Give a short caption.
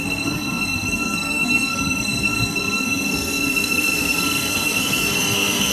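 Great Northern electric multiple unit pulling away, its traction motors whining in steps that climb in pitch as it gathers speed.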